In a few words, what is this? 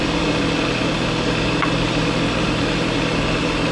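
room tone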